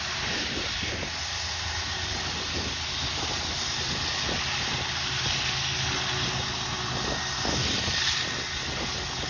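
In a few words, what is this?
freight train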